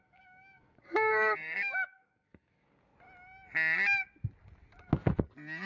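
Goose honks: four loud calls, each breaking sharply upward in pitch at the end. Several low knocks and some rustling come a little before the last call.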